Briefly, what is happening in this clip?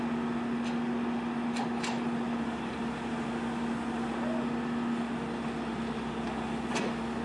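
John Deere backhoe loader's diesel engine running steadily at constant throttle, with occasional sharp knocks as the boom-mounted sheepsfoot compaction wheel works the dirt.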